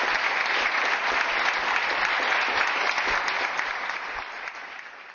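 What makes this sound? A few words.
applause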